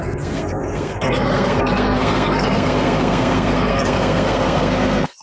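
Truck engine running steadily with a low hum. It steps up louder about one and a half seconds in and cuts off abruptly just before the end.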